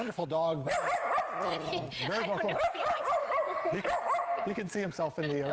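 Small shaggy dog barking repeatedly in a rapid string of short, high barks, set off by seeing its own picture on the studio monitor.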